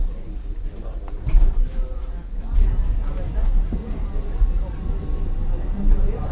cologne, strassenbahnfahrt, nächster halt, frankfurt
soundmap:köln/ nrw
fahrt mit der strassenbahn, hier temporär u-bahn, linie 1, abends, nächster halt höhenberg, frankfurter strasse - hier wieder über tage
project: social ambiences/ listen to the people - in & outdoor nearfield